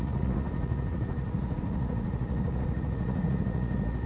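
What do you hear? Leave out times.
Helicopter in flight heard from on board: steady, loud rotor and engine noise.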